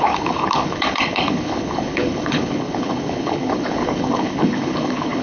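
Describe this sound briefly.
Chicken pieces in spiced broth boiling in a saucepan.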